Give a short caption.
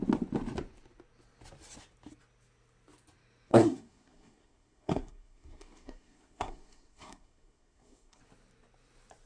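Packing tape on a cardboard case of trading-card boxes being slit and torn open, with cardboard flaps scraping and rustling. Two sharp knocks.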